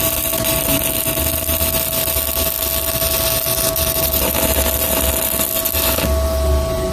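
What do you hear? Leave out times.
Stick-welding arc from a WeWeld ARC 220 inverter welder burning a 3.2 mm E6013 electrode at 120 amps: a few sharp clicks as the arc is struck.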